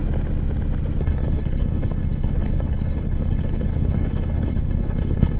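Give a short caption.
Harley-Davidson Street Glide Ultra's V-twin engine running on the road.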